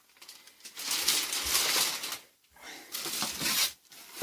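Plastic packaging rustling and cardboard box flaps being handled around a MIG welder's bagged torch and hose, in two stretches of about a second each, with a short knock near the end.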